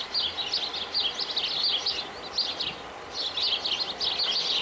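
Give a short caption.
Small birds chirping continually in busy clusters of short, high calls.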